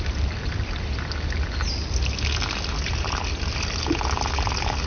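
Water poured from a cup onto an improvised sock filter packed with sand, charcoal, rock and grass, splashing and trickling through it to saturate the filter; the pouring gets louder about two seconds in.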